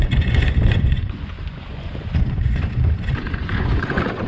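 Irregular low rumbling of wind and handling on the camera microphone as a kayak is moved out onto the water, with water disturbed against the hull.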